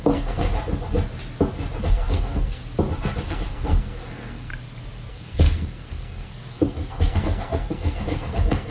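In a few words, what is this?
scratch-off ticket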